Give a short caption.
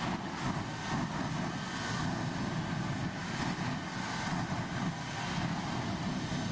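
Shockwave jet truck's jet engines running full on afterburner: a loud, steady jet blast with a faint high whine over it.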